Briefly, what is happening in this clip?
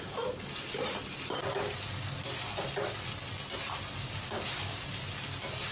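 Metal spatula scraping and clinking against a steel wok at an irregular pace as fried rice is stirred and tossed over a steady sizzle.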